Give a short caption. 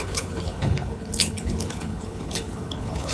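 Close-miked mouth sounds of someone eating a rice meal: wet chewing and smacking with many short clicks, and now and then a louder, sharper bite.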